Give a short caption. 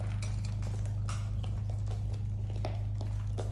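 Macaws and a cockatoo eating seed from a steel feeding tray: beaks tapping and scraping the metal and rattling seed in irregular small clicks, with crunching of husks. Underneath is a steady low hum.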